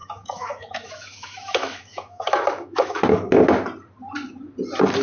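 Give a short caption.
Hard plastic parts knocking and clicking as a plastic tube leg is pushed into the socket of a moulded plastic high-chair seat and the seat is handled and turned over; irregular knocks.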